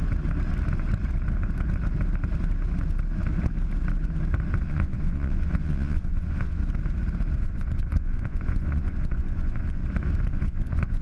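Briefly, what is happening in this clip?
Polaris 900 side-by-side running steadily while driving along a dirt track, a continuous low drone of engine and road noise with no sharp events.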